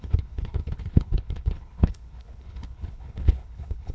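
Irregular hollow knocks and taps, a few a second, with two louder thumps in the first half, from hands and tools working at a hole in drywall.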